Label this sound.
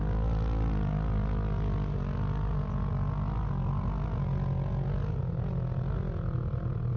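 buggy engine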